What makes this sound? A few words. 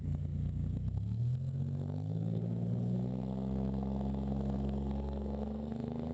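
car exhaust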